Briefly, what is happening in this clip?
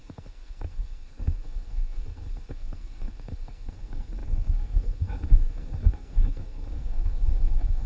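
Mountain bike riding a dry dirt trail, heard through a helmet camera's microphone.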